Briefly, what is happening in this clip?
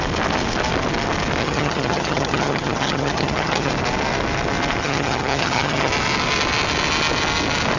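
Small motorbike engine running at road speed, with heavy wind buffeting on the microphone.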